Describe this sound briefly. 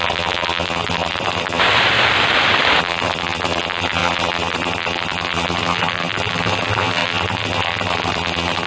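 Heavy rain falling steadily on leaves and grass: an even hiss with many scattered ticks of single drops.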